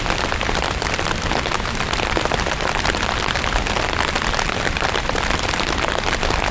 Reinsfeld, Deutschland - Regen prasselt auf Einmannzelt
Beste Aufnahme aus drei im Einmannzelt verbrachten Regentagen. Highlights: dickere Tropfen bei 21.8s und 38s; meine Lieblingsstelle jedoch bei 0h 01 min 13.150: ein besonders dickes und dadurch prägnant klingendes Exemplar eines Tropfens.